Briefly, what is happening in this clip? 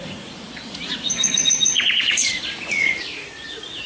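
Several wild birds singing and calling together.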